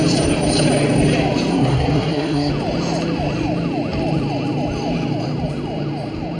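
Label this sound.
siren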